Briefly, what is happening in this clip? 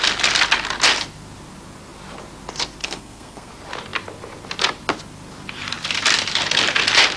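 Photo-album pages turned by hand.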